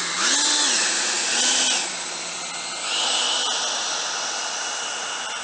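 Electric ducted fans of an 8-cell Freewing F-4 Phantom RC jet whining at power, the pitch swinging up and down three times as the throttle is blipped, then held steady as the jet rolls away down the runway, fading slowly.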